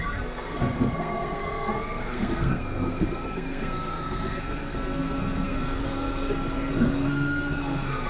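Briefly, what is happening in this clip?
Electric fishing reel winding in a hooked fish under load.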